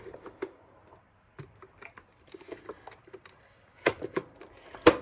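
Hard plastic clicks and knocks as the clean-water tank is fitted back into a Dyson Submarine wet roller head, with two louder snaps about three and a half and four and a half seconds in.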